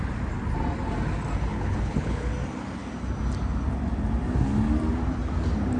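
Street traffic: steady road noise with a motor vehicle passing.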